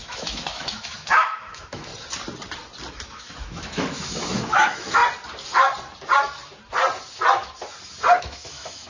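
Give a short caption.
A protection-trained dog barking repeatedly at a person it has found on a house search.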